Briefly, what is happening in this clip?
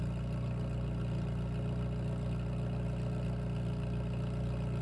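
McLaren 720S twin-turbo V8 idling steadily through a Boden Stage 2 titanium full exhaust.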